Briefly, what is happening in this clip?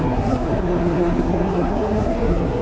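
Steady running noise of an SL X10 electric commuter train at speed, heard from inside the passenger car: an even rumble.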